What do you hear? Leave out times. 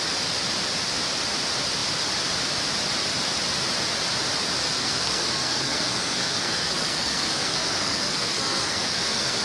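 Steady rush of river water over rapids, an even roar that grows slowly louder.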